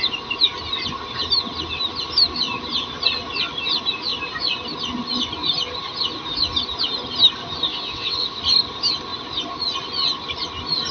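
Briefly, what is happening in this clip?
A large flock of young chickens peeping without pause: a dense chorus of short, high cheeps, with a steady hum underneath.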